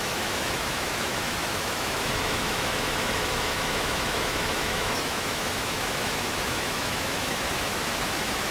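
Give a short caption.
Loud, steady static hiss covering the whole recording, with no words coming through.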